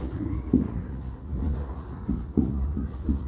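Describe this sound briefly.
Writing: a pen or marker making short, irregular strokes on a writing surface, over a faint low hum.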